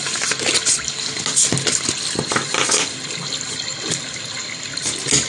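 Tarot cards handled and shuffled by hand: quiet, irregular flicks and clicks, with one sharper tap about four and a half seconds in.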